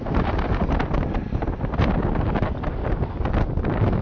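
Scania R500 V8 truck driving, its engine noise mostly low and heavily buffeted by wind on the microphone, with irregular crackles of wind throughout.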